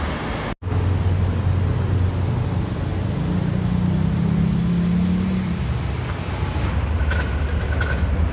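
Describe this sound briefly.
Road traffic: steady engine and tyre noise of passing motor vehicles.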